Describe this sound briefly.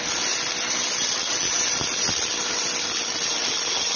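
Electric angle grinder running steadily, its abrasive disc grinding the rim of a hard river-stone mortar: a constant motor whine over a gritty grinding hiss.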